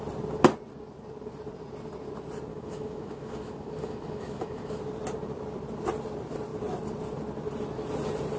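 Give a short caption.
Clear acrylic hamster-cage panels clicking and knocking against each other as they are handled and fitted together: a few sharp taps.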